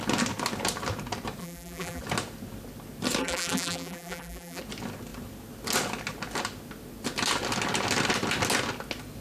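Clear plastic bread bag crinkling and crackling in bursts as hands work it open to take out a pita.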